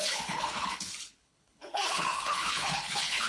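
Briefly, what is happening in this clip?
A toddler laughing repeatedly.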